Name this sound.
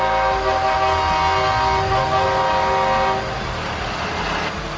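truck horn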